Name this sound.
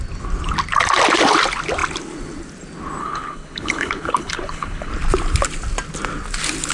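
fish splashing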